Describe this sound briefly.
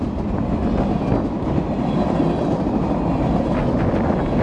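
Freight train cars, autoracks among them, rolling past at speed close by.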